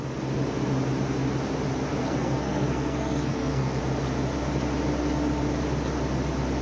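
Steady machinery drone: a constant low hum with an even rushing noise over it, no rises, falls or knocks.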